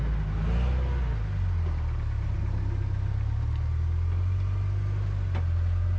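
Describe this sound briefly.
A 1984 Toyota pickup's engine running at low revs while the truck crawls over a boulder on 42-inch Irok tires; the engine note rises and falls a little as the throttle is worked.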